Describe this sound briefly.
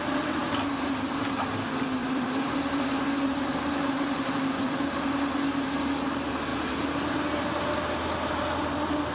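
Diesel engines of tracked excavators running steadily under digging work, a continuous drone whose pitch drifts slightly up and down.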